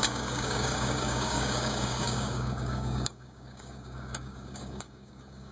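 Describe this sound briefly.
1986 Chevrolet K5 Blazer's electric tailgate-window motor running steadily as the rear glass lowers.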